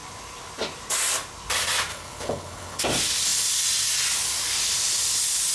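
Airbrush spraying paint in a few short hissing bursts, then one long steady hiss of about three and a half seconds while a dagger (rat tail) stroke is laid on the paper.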